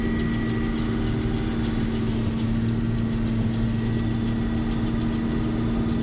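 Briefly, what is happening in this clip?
Combine harvester running steadily while harvesting: an even engine and machinery drone with a faint high whine above it.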